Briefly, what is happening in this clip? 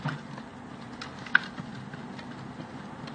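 Syrian hamsters gnawing a raw carrot: small crunching clicks and rustling in wood-shaving bedding, with three louder sharp clicks scattered through.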